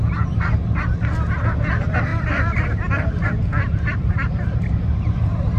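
A flock of penned domestic ducks quacking in a rapid run of calls, about three or four a second, that dies away near the end, over a steady low hum.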